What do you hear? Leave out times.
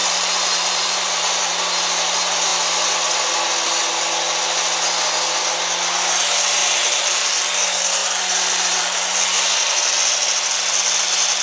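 Angle grinder starting up with a rising whine that settles into a steady run, its disc grinding on the steel mini bike frame at the foot-peg mount, trimming the weld so the peg sits level.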